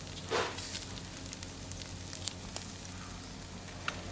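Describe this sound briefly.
Skewered catfish sizzling over a charcoal grill.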